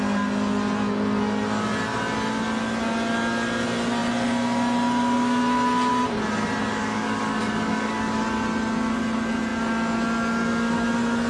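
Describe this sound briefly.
Racing car engine heard from inside the cockpit, pulling hard down a straight.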